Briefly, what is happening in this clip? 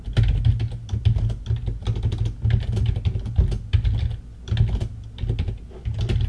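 Computer keyboard typing in quick bursts of keystrokes with short pauses between them, faint.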